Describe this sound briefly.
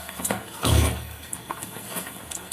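Oiled dough being kneaded and pressed by hand in a steel bowl, with a few sharp knocks of the metal bowl.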